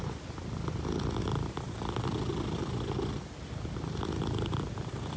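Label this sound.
cat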